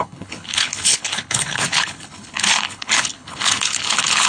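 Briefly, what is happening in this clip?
Roasted coffee beans clattering and rattling as they are tipped from plastic bottles and measured with a copper scoop into a plastic cup.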